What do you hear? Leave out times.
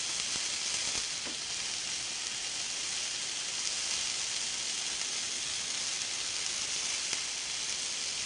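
Beef steak sizzling steadily on the hot top plate of a PlayStation 3 converted into a grill.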